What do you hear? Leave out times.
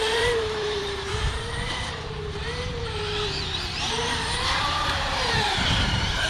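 Radio-controlled cars' motors whining as they lap a course, the pitch rising and falling again and again as they accelerate and brake. A low rumble sits underneath, with a few sharp jolts.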